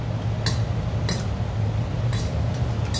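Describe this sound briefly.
Metal chopsticks clinking against stainless steel bowls, about half a dozen separate clinks, over a steady low hum.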